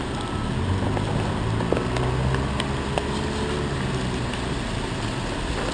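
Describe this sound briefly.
Heavy rain falling steadily on a wet sidewalk, with a wheelchair rolling over the pavement.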